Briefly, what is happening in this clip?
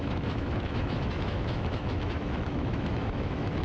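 Aprilia motorcycle engine running at road speed on its stock exhaust, almost buried under heavy wind noise on the microphone. The engine note rises and falls a few times as the throttle is worked.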